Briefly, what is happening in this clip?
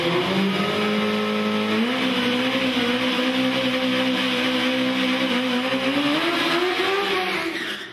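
Sportbike engine held at high revs during a burnout, over the hiss and squeal of the spinning rear tyre.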